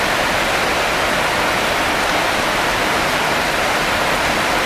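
Steady rain falling, an even hiss with no single drops or gusts standing out.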